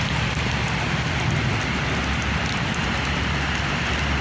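Steady rain falling, with scattered drops ticking close by.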